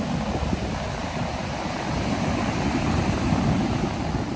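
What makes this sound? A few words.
ocean waves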